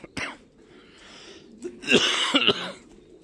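A person coughing: two short coughs near the start, then a longer, louder cough about two seconds in.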